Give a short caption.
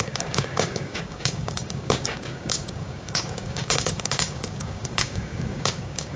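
Fork clicking and scraping against a plate during eating.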